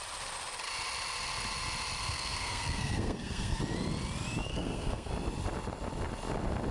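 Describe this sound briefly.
Traxxas Slash RC truck driving flat out, its electric motor and gears whining and rising and falling in pitch with the throttle, over a steady rush of tyre and drivetrain noise on concrete.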